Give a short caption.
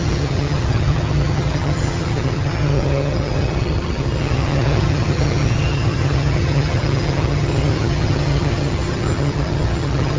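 A steady low engine rumble, with a faint high whine wavering slowly above it.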